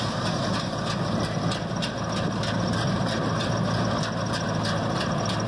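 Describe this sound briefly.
Gleaner C2 self-propelled combine running as it harvests soybeans.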